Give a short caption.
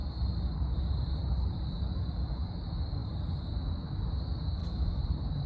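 Steady insect chorus, one unbroken high-pitched trill, over a low rumble.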